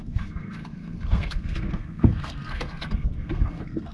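Water and wind noise around a small wooden outrigger boat at sea, with wind buffeting the microphone and scattered small clicks. A single sharp thump about halfway through.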